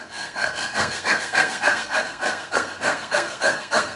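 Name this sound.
breathing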